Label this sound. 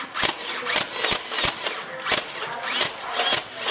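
toy dart gun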